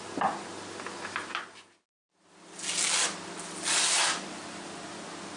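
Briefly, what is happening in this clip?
A silicone spatula scraping and tapping against a glass bowl of custard, with a few light clicks.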